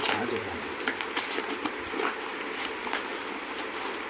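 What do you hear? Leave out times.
Cardboard box and product packaging being handled and opened.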